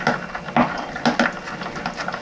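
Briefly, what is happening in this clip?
A stir stick clicking and scraping against the side of a cup as liquid soft plastic with hologram flake is stirred.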